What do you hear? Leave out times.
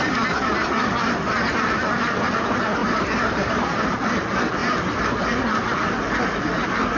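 Large flock of domestic ducks quacking continuously, many calls overlapping into a dense chatter.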